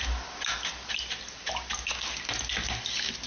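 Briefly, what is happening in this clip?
Paintbrush being rinsed in a glass bowl of warm water to wash out rabbit skin glue size: irregular small splashes and drips with short, sharp clicks.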